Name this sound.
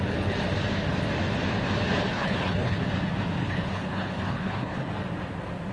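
freight train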